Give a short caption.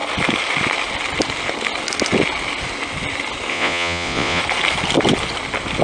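Bicycle rolling along a dirt road.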